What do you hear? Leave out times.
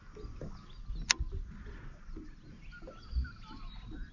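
Open-water ambience from a small boat.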